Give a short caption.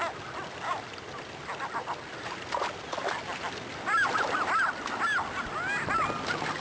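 Gulls calling over rushing river water.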